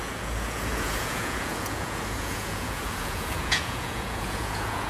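Steady outdoor noise of road traffic with wind rumbling on the microphone, and a brief faint tick about three and a half seconds in.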